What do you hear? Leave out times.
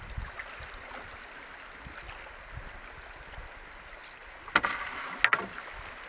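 A wooden paddle working a small wooden boat along a river: uneven dips and splashes over a low rumble, with several sharp knocks spread through the stretch.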